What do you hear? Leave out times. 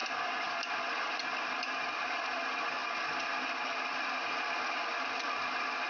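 Homemade banana-stalk grinder, built on a band saw frame, running steadily: its electric motor drives the cutter shaft through a V-belt and pulley, making a loud, even mechanical whir.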